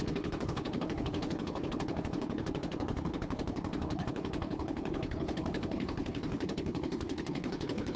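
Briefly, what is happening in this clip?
Inboard engine of a wooden motor fishing boat running steadily under way, a rapid, even pulsing.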